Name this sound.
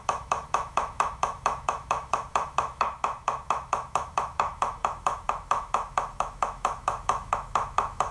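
tapping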